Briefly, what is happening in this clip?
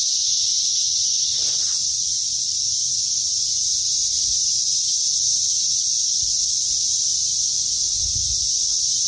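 Dense chorus of cicadas: a steady high-pitched drone.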